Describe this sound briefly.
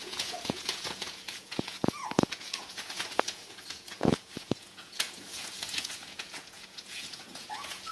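Border collie puppies, about four weeks old, giving short high squeaks and whimpers while scrambling over newspaper, with rustling and small clicks throughout.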